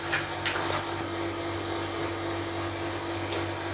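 Steady low electrical hum, with a few faint clicks in the first second.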